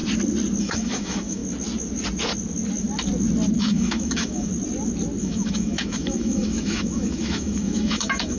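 A faint, steady, high-pitched insect trill, like crickets, with a few sharp clicks and knocks scattered through it.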